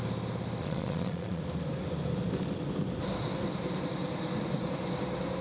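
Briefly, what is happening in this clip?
KiHa 40 diesel railcar in motion, heard from inside the car: a steady low diesel engine drone mixed with wheel and rail noise, with a few sharp clicks early on.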